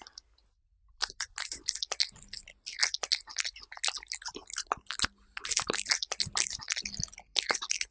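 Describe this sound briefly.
A cat eating soft chicken-breast puree close to the microphone: wet chewing and mouth smacks in quick runs of clicks, broken by short pauses.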